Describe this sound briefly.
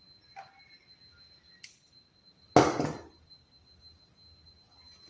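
Handling noises from small workshop tools being picked up and set down.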